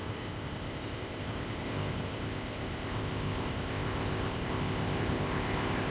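Propeller aircraft's piston engine droning steadily, growing louder throughout.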